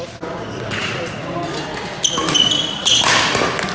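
Court shoes squeaking on a sports hall floor: a few short, high squeaks in the second half, with a sharp knock among them just after three seconds in.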